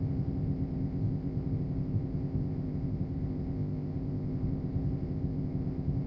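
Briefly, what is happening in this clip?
Steady airliner cabin drone of engines and rushing air heard from inside the cabin, with a strong low hum, as the plane descends toward landing.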